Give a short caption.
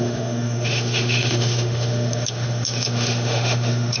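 Light metallic clicks and scraping of a thin pick tool working in the solenoid valve's port on an automatic transmission case, prying out the ATF feed screen.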